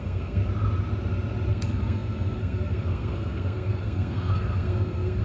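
Steady low hum of background room noise, with one faint click about one and a half seconds in.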